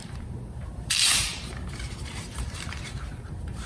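Handling of fabric blood flow restriction cuffs and their plastic packaging: one short, sharp rustle about a second in, then faint light rustles and scrapes.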